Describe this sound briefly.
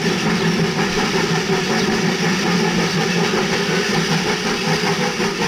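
A train running steadily, with a fast, fine, even clicking throughout.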